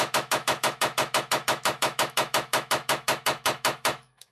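Ruger PC Charger pistol fitted with a muzzle brake, fired in a fast, even string of about six or seven shots a second. The shots stop abruptly about four seconds in.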